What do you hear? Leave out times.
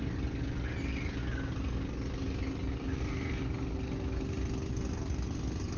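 An engine running steadily, a continuous low rumble with an even hum, with faint voices now and then in the background.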